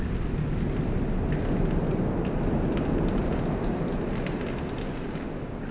Dinant, Belgium - Charlemagne bridge
Inside the Charlemagne bridge, sound of the water collected in strange curved tubes. Water is flowing irregularly.
29 September 2017